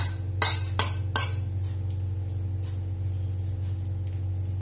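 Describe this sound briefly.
Sharp clinks of a metal utensil against a ceramic plate and the metal ring mould as grated cucumber is scraped off onto the salad.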